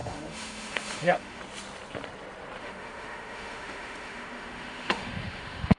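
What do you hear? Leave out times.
The Flying Scotsman, a three-cylinder LNER A3 steam locomotive, passing with its train.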